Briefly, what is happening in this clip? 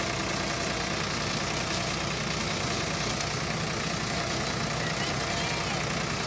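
Tractor-driven groundnut thresher running under load as vines are fed in by hand, its drum noise over the Farmtrac 45 hp tractor's diesel engine.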